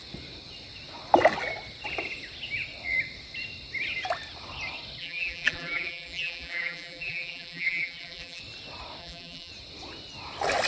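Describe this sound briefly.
A hooked fish splashing and thrashing at the water's surface.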